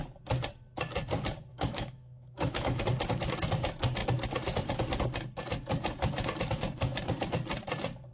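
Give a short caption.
1925 AEG Mignon 4 index typewriter being typed fast.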